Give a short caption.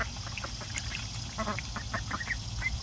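Domestic ducks, runner ducks among them, quacking in short, repeated calls.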